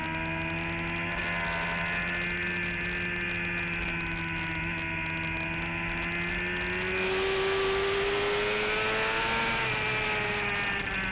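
Suzuki GSX-R750's inline-four engine running at high revs, heard from an onboard camera with wind rushing past. The engine note sags slightly through a long corner, then climbs and grows louder about seven and a half seconds in as the bike accelerates onto the straight, and eases off again near the end.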